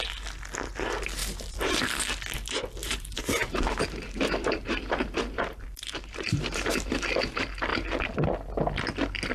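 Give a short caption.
A crispy fried chicken burger being bitten and chewed close to the microphone, ASMR-style: a dense run of crunches, pausing briefly between bites.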